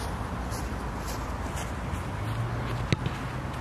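A single sharp thud of a boot kicking an Australian rules football about three seconds in, over steady wind noise on the microphone.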